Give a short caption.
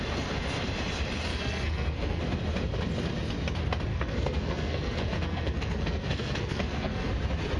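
Freight cars of a long Canadian Pacific train rolling steadily past, their wheels running over the rails in a continuous, even rumble.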